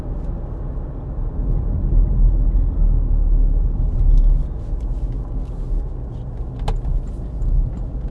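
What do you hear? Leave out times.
Cabin noise of a 2013 Porsche Cayenne 3.0 V6 diesel on the move.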